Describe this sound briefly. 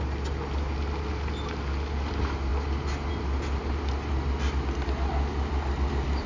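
Diesel engines of Shantui crawler bulldozers running as they push sand, a steady low rumble with scattered clanks and rattles.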